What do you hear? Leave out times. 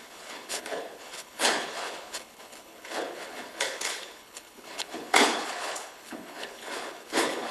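Hand chisel paring into the cedar strips at a canoe's stem: a run of short, irregular scraping cuts.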